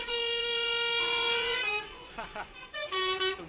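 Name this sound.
bus horn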